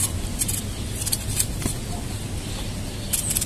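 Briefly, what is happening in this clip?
Knife shaving the skin off a yellow yam: irregular short scraping strokes, with a few sharper clicks of the blade.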